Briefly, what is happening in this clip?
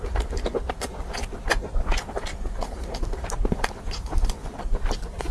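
Close-miked eating: wet chewing and lip-smacking on roast pork, with irregular clicks and a few louder bursts as the meat is torn apart in plastic-gloved hands.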